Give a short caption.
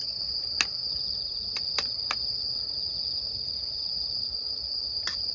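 Steady high-pitched trill of insects, with a few scattered light knocks and clicks.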